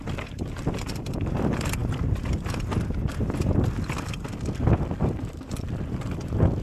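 Mountain bike on a rocky path: tyres crunching over stones and the bike rattling with many irregular knocks, with wind buffeting the microphone.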